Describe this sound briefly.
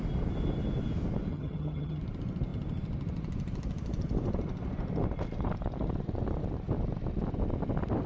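Wind rushing over the microphone while riding in the open along a road, with vehicle engine and road noise underneath.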